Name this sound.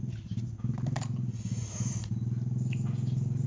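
engine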